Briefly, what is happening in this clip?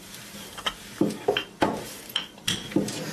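Wooden rolling pin rolling out a soft yeast dough ball on a silicone baking mat: irregular sharp knocks as the pin is rolled back and forth and set down, with soft rubbing of the pin and hands on the dough in between.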